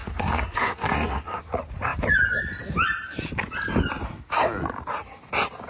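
American bully dogs vocalizing in short, irregular yips and whines. Two higher, longer whines come about two and two and a half seconds in.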